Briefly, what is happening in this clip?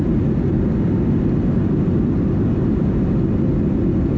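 Boeing 737-200's Pratt & Whitney JT8D turbofan engines running at climb power just after takeoff, heard inside the cabin beside the wing. The noise is loud, low and steady.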